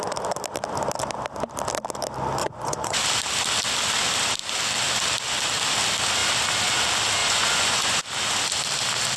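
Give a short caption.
Steady rain falling, a dense patter of drops on wet pavement, grass and leaves.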